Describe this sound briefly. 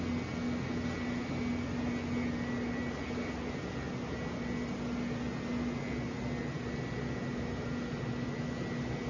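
Machinery of a running PP raffia plastic washing line: a steady, loud mechanical drone of electric motors and conveyors, with a constant low hum and a faint high whine above it.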